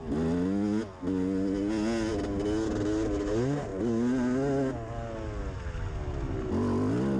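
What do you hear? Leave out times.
Yamaha YZ250 dirt bike engine under the rider, revving up and easing off again and again as the throttle is opened and closed, its pitch climbing and falling.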